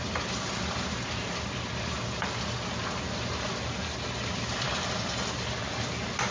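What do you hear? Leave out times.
Steak strips and stir-fry vegetables in soy sauce sizzling steadily in a skillet on high heat, while a spoon stirs them, with a few sharp taps of the spoon against the pan.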